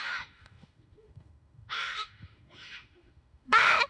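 A boy's short shouts, four in all, the last and loudest near the end.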